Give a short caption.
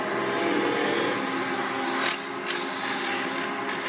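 CNC metal spinning lathe running, its forming roller pressing and rubbing a sheet-metal blank down over the spinning mandrel. A steady machine hum with several held tones under a continuous scraping rub, with scattered short clicks.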